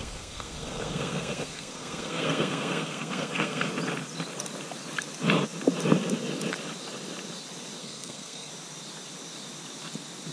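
Spinning reel being cranked as a small smallmouth bass is reeled in, with uneven clicking and rustling. About five and a half seconds in comes the loudest burst, a short splash and flurry as the fish is lifted out of the water.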